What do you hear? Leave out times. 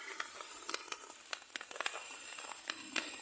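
Small silver-effect ground firework burning on the pavement.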